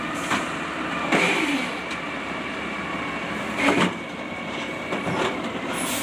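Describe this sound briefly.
Peterbilt automated side-loader garbage truck working its lifting arm: the engine revs up in three surges while the hydraulics whine, sliding up and down in pitch. A steady whine follows, broken by sharp clanks and bangs of the cart being lifted and shaken out into the hopper.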